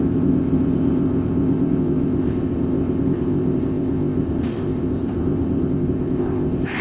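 Steady low hum of a Meitetsu 6500 series electric train standing at the platform with its onboard equipment running. About six and a half seconds in, a loud hiss starts suddenly.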